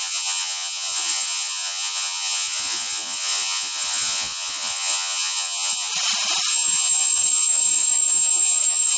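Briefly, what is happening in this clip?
Nitrogen venting from a telescope detector's liquid-nitrogen dewar as it is filled.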